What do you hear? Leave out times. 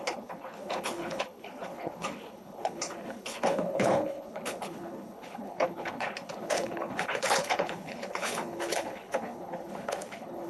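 Clear plastic wrapping crinkling and rustling as it is handled, with scattered clicks and taps.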